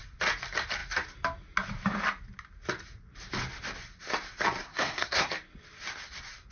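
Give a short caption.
A steel trowel scrapes and packs stiffening light masonry mortar into a joint between aerated-concrete (Ytong) blocks, giving many short, irregular scraping and rubbing strokes.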